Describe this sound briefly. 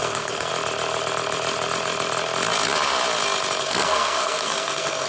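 McCulloch two-stroke chainsaw running while its carburettor jets are adjusted with a screwdriver.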